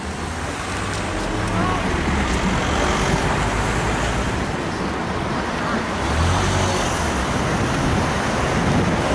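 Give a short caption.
Passing road traffic with cars sounding their horns in support.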